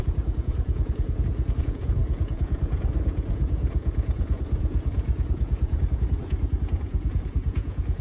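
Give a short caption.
Motorcycle engine running as it rides along a rough stony dirt track.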